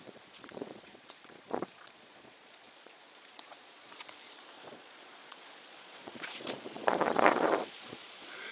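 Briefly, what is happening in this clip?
Footsteps on a wet asphalt driveway strewn with leaves and twigs, irregular and unhurried.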